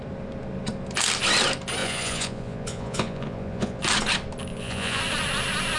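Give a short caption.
Metal hand tools clinking, knocking and scraping against motorcycle engine parts while a stuck part is worked loose: scattered sharp clicks and knocks.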